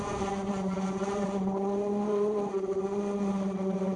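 Handheld power sander running steadily against a car door's painted panel, a constant motor hum whose pitch shifts slightly about two-thirds of the way through.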